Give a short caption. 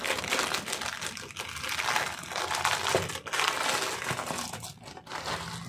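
Plastic bubble wrap and a plastic mailer bag crinkling and rustling as they are handled and unwrapped by hand, in irregular spells with short pauses between them.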